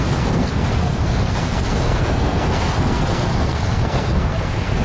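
Strong wind buffeting the microphone over the rush of water and spray along the hulls of a Lagoon 440 catamaran sailing fast in gale-force wind.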